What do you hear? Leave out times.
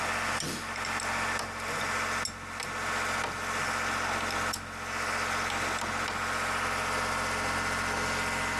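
A small portable generator engine running steadily, with occasional metal clinks from parts being handled.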